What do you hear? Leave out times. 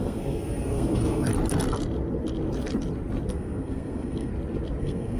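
Velomobile rolling along a cycle path: a steady low rumble of riding.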